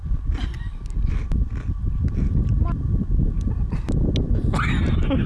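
Uneven low rumble of wind buffeting the microphone, with scattered light clicks, then a woman laughs near the end.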